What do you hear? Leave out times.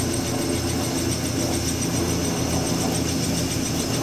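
A lathe built around 1929–1930, running steadily with a low hum while a tool takes a hand-fed facing cut across a steel workpiece, cleaning off the mill scale.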